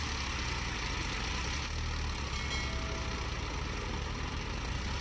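Eicher tractor's diesel engine running steadily, with an even, fast low beat.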